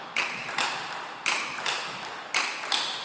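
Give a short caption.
Table tennis backhand topspin rally.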